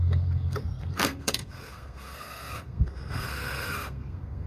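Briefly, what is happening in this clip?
Socket ratchet loosening the bolt on a lawn mower engine's auto choke bracket.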